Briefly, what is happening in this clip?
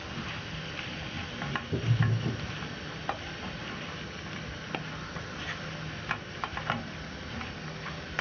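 Spinach sizzling in olive oil in a non-stick frying pan while a wooden spoon stirs it. A steady sizzle runs under irregular scrapes and taps of the spoon against the pan.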